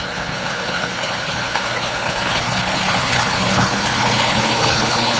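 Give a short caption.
Countertop blender running at high speed, puréeing boiled chiles, tomatoes and spices into a thick sauce. The motor whirs steadily.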